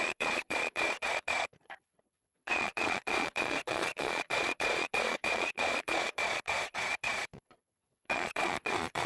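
Ryobi P517 brushless cordless reciprocating saw cutting pine 2x4, a steady high whine chopped into rapid pulses, about five a second. The pulses come in three runs broken by short gaps of dead silence, a sign that the footage of the cuts is sped up.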